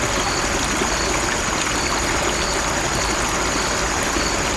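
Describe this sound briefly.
Small woodland stream flowing and trickling steadily over a low cascade.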